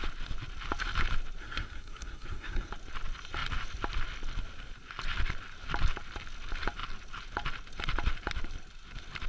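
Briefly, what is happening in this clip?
Mountain bike ridden downhill over rough grassy ground: tyres rumbling and the bike rattling, with frequent sharp knocks over bumps and wind noise on the microphone.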